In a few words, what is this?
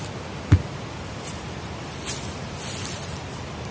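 machete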